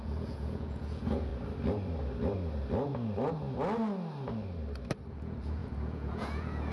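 Kawasaki Z900 inline-four idling through a freshly fitted Orion short 61 mm muffler, then blipped about five times in quick succession, each rev rising and falling, before settling back to idle. A single sharp click follows in the middle.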